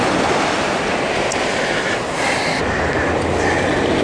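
Steady wash of surf breaking on the beach, swelling and easing, with some wind on the microphone.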